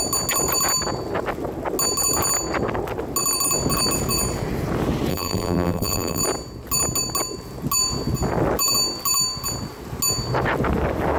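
A bicycle being ridden, with steady wind and road rumble under repeated bursts of rapid metallic ticking that rings at fixed high pitches. The ticking stops and starts every second or so.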